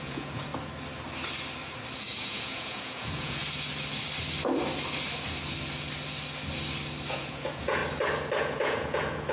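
A performer's wordless breathing sounds on stage: a long breathy hiss for about two seconds, a single knock about halfway, then a quick run of short gasping vocal bursts, about five a second, near the end. A low steady hum from the stage sound system runs underneath.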